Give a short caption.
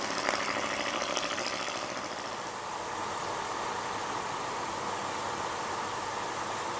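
1947 Mercury cabriolet's engine running steadily as the car is driven slowly around a lot.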